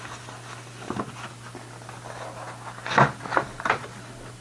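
A few sharp knocks and clacks of objects being handled on a table, the loudest about three seconds in with two smaller ones right after it, over a steady low hum.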